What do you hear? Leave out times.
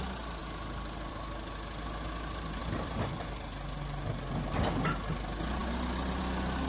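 Diesel engine of a JCB 214 backhoe loader running steadily as the front bucket pushes dirt back into the hole.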